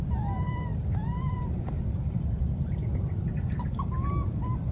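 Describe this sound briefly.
Baby monkey crying.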